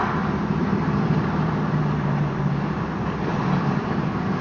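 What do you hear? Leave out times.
Semi-truck's diesel engine running steadily, with a few short clicks along the way.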